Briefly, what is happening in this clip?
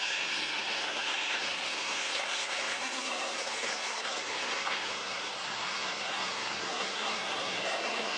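Frecciarossa high-speed electric train running through the station, a steady rushing of wheels on rail with some clatter.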